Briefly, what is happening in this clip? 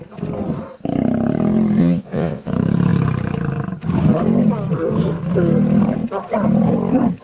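Male lions roaring as they fight.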